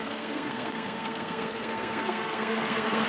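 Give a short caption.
Pro Boat Shockwave 26 RC boat's brushless electric motor whining as the boat runs at speed, its pitch wavering with throttle and turns, over the hiss of spray.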